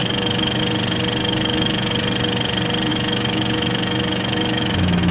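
Film projector running: a steady mechanical whir with a fast, even clatter.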